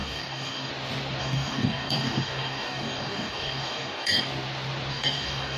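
Metal fork stirring and mashing a thick tuna-and-cracker mixture in a ceramic bowl, with soft scrapes and three sharp clinks against the bowl at about two, four and five seconds in. A steady low hum runs underneath.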